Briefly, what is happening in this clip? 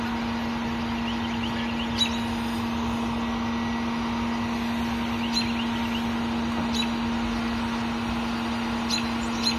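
Rear-loader garbage truck running with a steady, high-pitched hum from its engine and packer hydraulics, held at one pitch.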